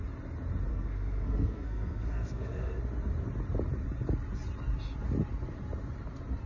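Steady low rumble inside a car moving slowly through heavy rain on a flooded street, with the hiss of rain and water on the car.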